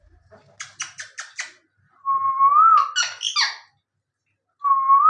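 Rose-ringed parakeet calling: a quick run of about five short sharp chirps, then a harsh squawk, with two steady whistled notes that rise slightly at the end.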